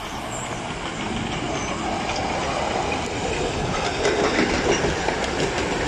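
Miniature 15-inch-gauge steam locomotive running past close by, its running noise growing louder as it nears, with light clicking of the wheels over rail joints.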